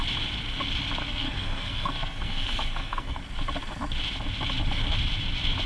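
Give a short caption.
Wind buffeting the microphone and water rushing past the hull of a Norseman 447 sailboat under sail in a rough sea, with many small scattered clicks and slaps.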